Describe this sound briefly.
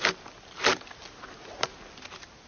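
Dry leaves and wood chips rustling and crunching as a person shifts about and handles a hand-hewn poplar log on the forest floor, in short scattered bursts with a few sharp light ticks.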